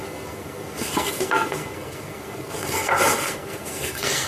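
A square and a wooden board being handled while the board's end is checked for square: a few light taps and rubs of the tool against the wood, the clearest about one and a half seconds in and about three seconds in.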